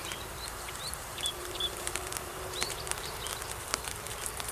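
Small birds calling outdoors, short hooked chirps repeated every second or so, over scattered light ticks. An insect buzzes steadily for about a second and a half in the middle.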